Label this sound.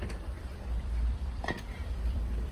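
handling objects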